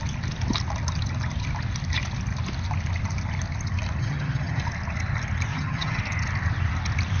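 Water from a pond filter's outlet pipe trickling steadily into the pond.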